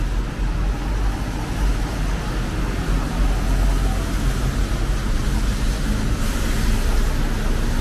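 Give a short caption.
Road traffic on a wet city street.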